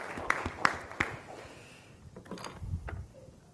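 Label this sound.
audience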